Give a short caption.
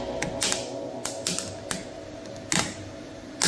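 Irregular sharp crackles and pops from green chili peppers roasting on an aluminium hot plate, their skins blistering as they heat.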